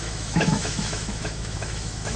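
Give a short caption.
A few soft knocks.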